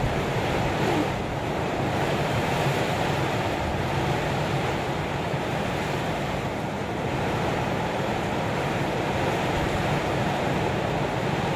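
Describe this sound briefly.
Heavy typhoon rain pouring steadily onto roofs and concrete, a dense continuous hiss.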